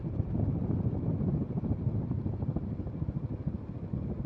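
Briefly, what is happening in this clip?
Evergo ceiling fan running.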